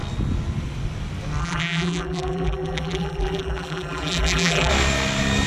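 Radio-controlled SAB Goblin Kraken 700 helicopter flying: the steady hum of its rotor blades and drivetrain, with a pitched whine that shifts a little, getting louder about two-thirds of the way in as the helicopter comes lower and closer.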